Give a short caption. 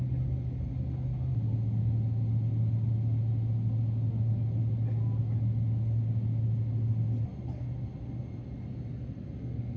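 Jet airliner engines heard from inside the cabin: a steady low rumble with a faint high whine.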